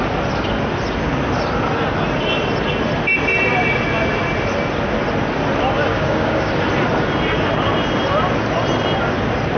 Dakar, Senegal - Stadtambi, Mittag
Aus dem 8. Stockwerk. Im Hintergrund: Muezzin.